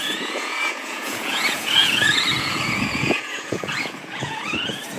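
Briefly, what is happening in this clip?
Several electric RC cars running on a track, their motors whining in overlapping sweeps that rise and fall as they speed up and slow down. A few sharp knocks come in between.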